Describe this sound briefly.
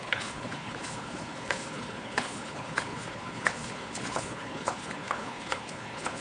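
A chef's knife slicing perilla leaves into thin strips on a wooden cutting board.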